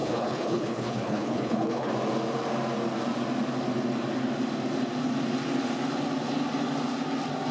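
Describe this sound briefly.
A pack of IMCA stock cars' V8 engines running at race speed, a loud steady drone that swells and shifts in pitch as the cars pass.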